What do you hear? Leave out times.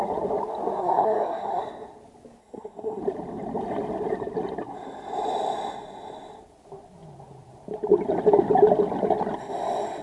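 Scuba diver breathing through a regulator.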